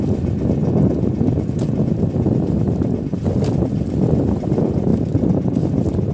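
Strong wind blowing across the microphone: a loud, unsteady low rumble.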